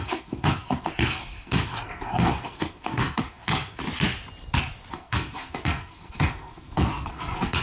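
Basketball dribbled on a timber deck, bouncing steadily about twice a second.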